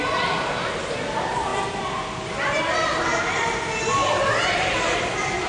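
Children's voices calling and chattering in an indoor swimming pool hall, with high rising calls about halfway through and again near the end, over a steady background wash.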